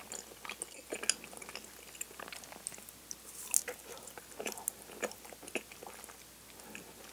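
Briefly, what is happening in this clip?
Bites into a kinako-coated PARM ice cream bar, the thin coating cracking with sharp crackles, and moist chewing in between.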